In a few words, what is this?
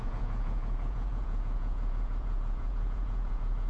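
diesel engine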